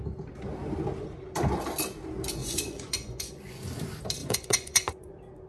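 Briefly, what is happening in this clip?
Kitchenware clatter: metal tongs and a ceramic bowl knocking against a plastic food container as spaghetti is dished up. It comes as a run of irregular clinks and knocks.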